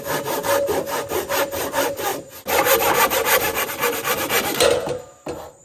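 Handsaw cutting through wood with quick, even back-and-forth strokes, in two runs with a short pause between, ending with a louder stroke about five seconds in.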